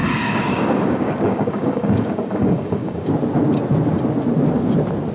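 Heavy rain with a rolling rumble of thunder, starting suddenly and continuing throughout.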